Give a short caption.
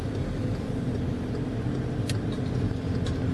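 Diesel engine of a 2011 VW CrossPolo with 7-speed DSG automatic, running steadily at low speed with tyre and road noise, heard from inside the cabin.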